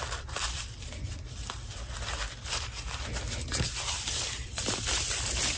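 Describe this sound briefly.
Thin plastic tablecloth strips rustling and crinkling as they are handled and tied with thread.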